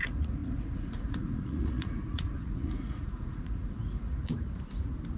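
Small sharp plastic clicks and taps, about five, the loudest about four seconds in, as a new angel-eye ring marker for a BMW E60 headlight is handled at its wiring plug. A low steady rumble lies under them.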